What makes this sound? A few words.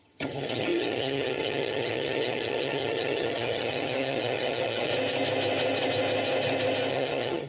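sewing machine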